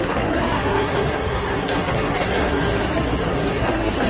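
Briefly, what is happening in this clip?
Covered hopper cars of a freight train rolling steadily past, the steel wheels clicking over rail joints in a repeating rhythm under a continuous rolling rumble.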